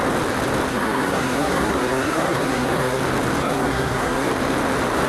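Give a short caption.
Model airplane engine and propeller heard from on board in flight: a steady drone under loud wind rush.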